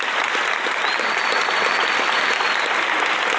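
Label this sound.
applause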